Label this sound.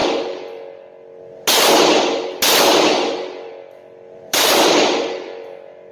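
revolver gunshot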